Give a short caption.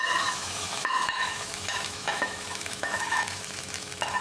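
Hot oil tempering of mustard seeds, dried red chillies and curry leaves sizzling as it is scraped into yogurt-based pineapple pachadi. A steel spoon scrapes and clinks repeatedly against the pans.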